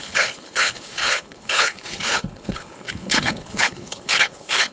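Rhythmic scraping strokes on glacier ice and snow, about two a second, each a short rasp.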